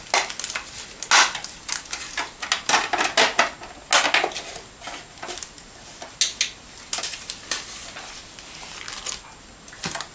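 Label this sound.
object handling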